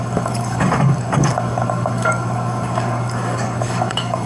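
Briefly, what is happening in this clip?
Metal fork and serving spoons clinking and scraping against china plates and a glass baking dish as food is served.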